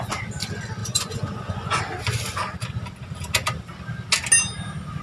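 Scattered light clicks and small metallic taps from hands working a motorcycle's handlebar controls, with one ringing metallic tick about four and a half seconds in, over a faint low hum.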